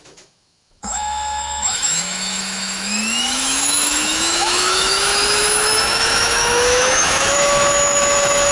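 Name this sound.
ducted fan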